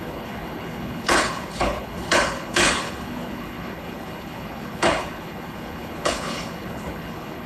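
Sharp knocks and clacks of kitchen utensils at a countertop during food preparation: four about half a second apart, then a few more spaced out.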